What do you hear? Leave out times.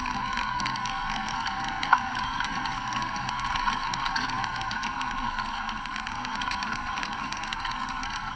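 Race car's engine heard from an onboard camera, running as the car slows and settles to idle.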